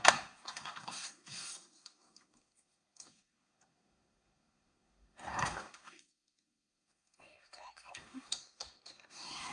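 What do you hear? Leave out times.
Black card stock being handled and set on a sliding paper trimmer, with a few sharp clicks and knocks.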